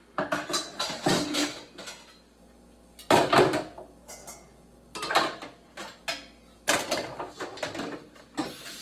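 Water from a kitchen tap splashing into a sink in several loud bursts, then running steadily for the last couple of seconds.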